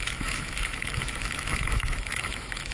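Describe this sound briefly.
Sliding downhill through deep powder snow: a steady hiss of snow under the boards. It is broken by several sharp thumps.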